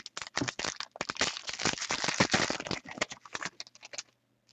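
Crinkling, rustling and crackling of trading-card packaging being torn open and handled, full of small clicks. It thins to scattered clicks about two and a half seconds in and stops shortly before the end.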